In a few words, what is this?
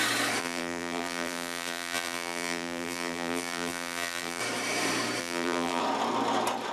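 drill press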